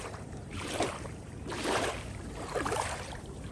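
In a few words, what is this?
waves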